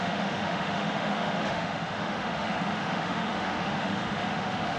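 Small window air conditioner running: steady fan noise over a constant low hum.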